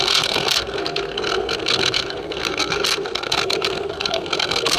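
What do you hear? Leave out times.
Giant Trance X0 full-suspension mountain bike ridden along dirt singletrack. Tyre roar on the trail mixes with rapid rattling, clicks and knocks from the bike over bumps and roots.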